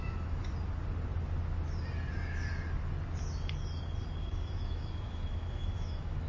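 Birds chirping on and off over a steady low rumble, with a thin high whistle held for about three seconds from about three and a half seconds in and a single sharp click just before it.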